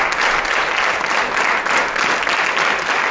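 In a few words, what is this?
applause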